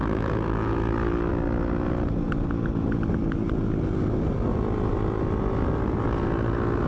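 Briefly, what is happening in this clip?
Supermoto motorcycle engine running under way, recorded onboard, its note rising and falling gently with the throttle, over steady wind rush.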